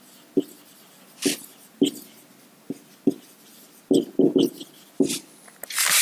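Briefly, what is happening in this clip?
Marker pen writing on a whiteboard: faint, scattered short taps and strokes of the felt tip on the board.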